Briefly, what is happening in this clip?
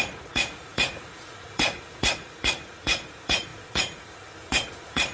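Hand hammer forging a piece of coil-spring steel on an anvil.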